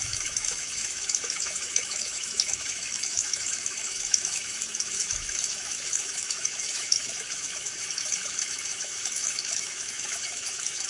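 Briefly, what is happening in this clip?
Stream water trickling: a steady rush of running water with fine spattering.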